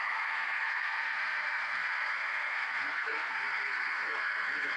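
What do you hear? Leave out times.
A steady hiss with faint, indistinct voices talking in the background.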